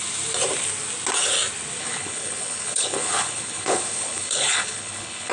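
Metal spatula scraping and stirring okra and small shrimp in a frying pan: about six scrapes at uneven intervals over a low, steady sizzle of the oil and spice paste.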